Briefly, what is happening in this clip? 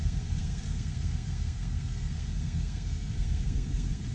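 Loud, uneven low rumble all the way through, typical of wind on the microphone.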